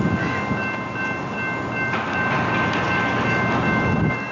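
Distant train approaching unseen: a steady, high, multi-note tone held over a low noisy rumble, with two low thumps, one just after the start and one near the end.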